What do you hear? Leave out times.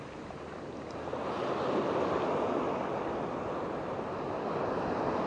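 Ocean surf: waves breaking and washing up the beach one after another.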